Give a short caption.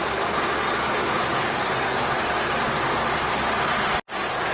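Scania 144 530 truck's V8 diesel engine running steadily as the truck rolls slowly forward.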